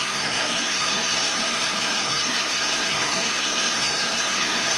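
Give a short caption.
Metal lathe running steadily while its cutting tool takes a turning cut along a metal tube: an even machine hum with several steady tones from the drive, over the hiss of the cut.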